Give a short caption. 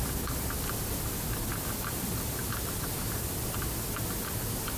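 Guinea pigs chewing food.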